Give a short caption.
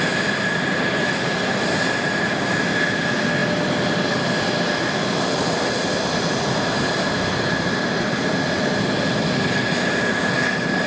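Mitsubishi F-2 fighters taxiing past, their single F110 turbofan engines giving a steady high whine over a hiss.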